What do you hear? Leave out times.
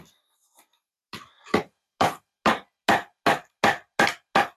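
Batoning: a wooden baton stick striking the spine of a Worktuffgear Carnivore fixed-blade knife to drive it down through a hard, seasoned almond-wood log.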